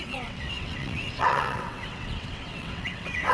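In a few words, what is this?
dog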